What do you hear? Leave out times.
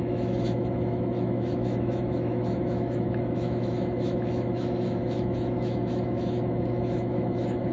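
Cotton pad wet with micellar water rubbed hard back and forth on the skin of a hand, faint quick swishes over a steady low hum.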